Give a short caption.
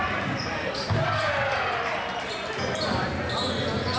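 Basketball being dribbled on a gym's hardwood floor during a game, with indistinct voices of players and spectators echoing in the large hall.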